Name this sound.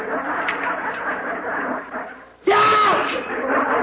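audience laughter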